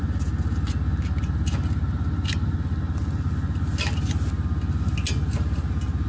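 An engine idling steadily, with a few sharp metal clicks as multi-tool pliers work a bolt on the metal frame of a deer ladder stand.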